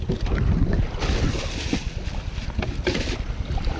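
Wind rumbling on the microphone, with a few light knocks and short patches of hiss.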